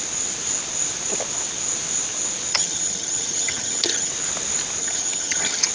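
Steady high-pitched chirring of crickets, with two sharp clicks a little over a second apart near the middle.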